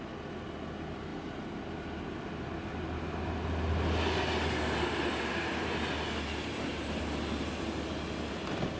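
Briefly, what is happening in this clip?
DB class 628 diesel multiple unit moving off.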